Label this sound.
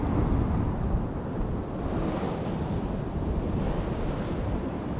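ocean waves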